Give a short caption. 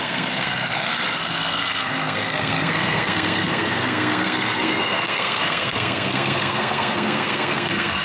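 HO-scale model trains running on the track.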